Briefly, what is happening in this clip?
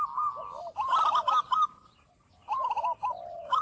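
Zebra doves (perkutut) singing.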